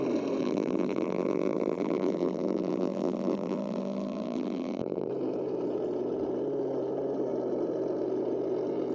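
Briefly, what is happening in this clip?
Electric motor and gear drivetrain of an Axial Defender scale RC crawler whining as it drives. The pitch holds.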